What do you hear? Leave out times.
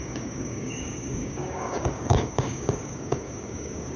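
Steady high-pitched drone of forest insects.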